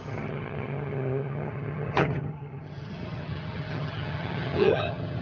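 A car door slams shut once, sharply, about two seconds in, over a steady rustle of movement. A short voice-like sound comes near the end.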